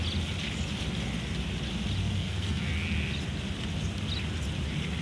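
Open-field outdoor ambience: a steady low rumble with faint, scattered bird chirps.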